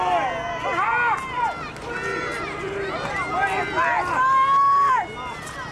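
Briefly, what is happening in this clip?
Football spectators shouting and cheering during a running play, several voices overlapping.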